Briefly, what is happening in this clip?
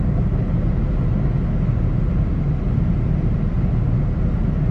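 Road and engine noise of a car heard from inside the cabin while driving.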